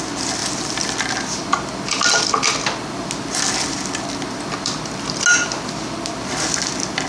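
Sliced almonds and candied fruit pieces scooped by hand off a wooden cutting board into a saucepan: dry rustling and light clicks, with one sharp click about five and a half seconds in. The sound cuts out briefly near the end.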